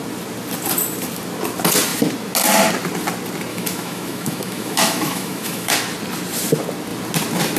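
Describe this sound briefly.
Scissors snipping and scraping along the packing tape on a cardboard shipping box, in irregular clicks with the cardboard rustling.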